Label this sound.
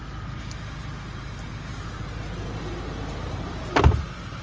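car door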